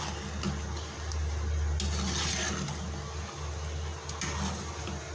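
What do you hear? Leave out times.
A ladle stirring a simmering curry in a nonstick pot, with a few light taps and scrapes against the pot over a steady low hum and hiss.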